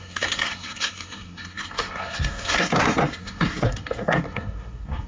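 A small trading-card box and the cards inside being handled and opened by hand: a run of rustles, scrapes and clicks, loudest about three seconds in, then a few single clicks.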